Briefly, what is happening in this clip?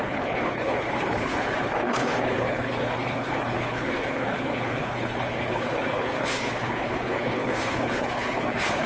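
Time-Saver Speed-Belt wide-belt sander with its machinery running: a steady hum with a few clicks.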